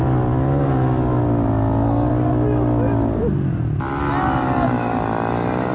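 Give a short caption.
Dirt bike engine pulling steadily in a low gear as the bike climbs a slope, its pitch rising and dipping with the throttle.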